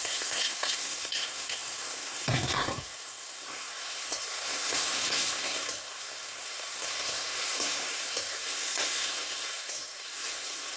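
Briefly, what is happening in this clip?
Prawns frying and sizzling in a hot sauce in a wok, stirred with a spatula that scrapes and clicks against the pan throughout.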